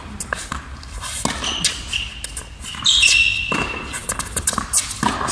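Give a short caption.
Tennis rally on a hard court: a run of sharp hits as the ball is struck by the rackets and bounces, with shuffling footsteps and a few short high sneaker squeaks.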